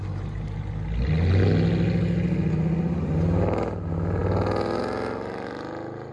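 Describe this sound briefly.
Dodge Durango R/T's 5.7-litre Hemi V8 running through Black Widow Neighbor Hater mufflers and 5-inch tips.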